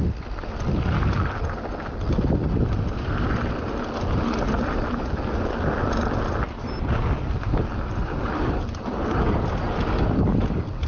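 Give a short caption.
Mountain bike riding over a bumpy dirt trail: steady tyre noise on loose dirt with frequent rattles and knocks from the bike over the bumps, and wind buffeting the chest-mounted action camera's microphone.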